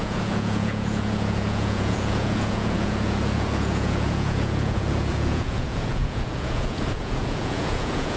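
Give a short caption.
Surf and wind buffeting the microphone, over the steady low drone of fishing boats' engines running through rough water.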